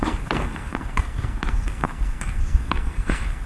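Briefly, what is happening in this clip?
Tennis ball being hit against a practice wall: an irregular string of sharp pops from the ball leaving the racket strings, thuds off the wall and bounces on the asphalt court, with footsteps between shots.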